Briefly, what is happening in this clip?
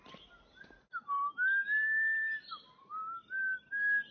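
A man whistling a tune through pursed lips: a string of held notes that slide from one to the next.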